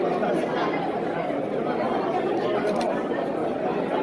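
Crowd chatter: many voices talking over one another at a steady level, with no single speaker standing out.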